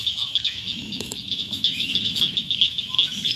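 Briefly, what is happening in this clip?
Insects chirring in a steady, high, rapidly pulsing trill, with a few faint clicks.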